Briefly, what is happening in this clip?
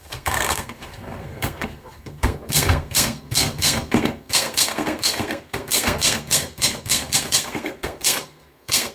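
Olympia SM2 manual portable typewriter being typed on: three runs of quick, sharp key strikes as the typebars hit the platen, one run for each typed line, with short pauses between the lines.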